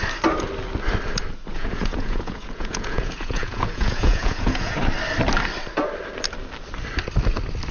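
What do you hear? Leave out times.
YT Capra Core 3 MX mountain bike ridden down a rough trail: tyres running over rock and roots, with many sharp rattles and knocks from the bike and a strong low rumble of wind on the microphone, rising and falling with the terrain.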